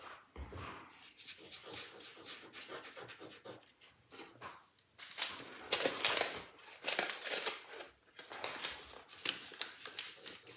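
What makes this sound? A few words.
fabric rubbing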